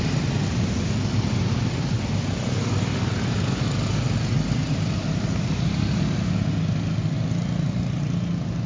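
Dense motorcycle traffic with a few cars: many small motorcycle engines idling and pulling away together in a steady, unbroken engine sound.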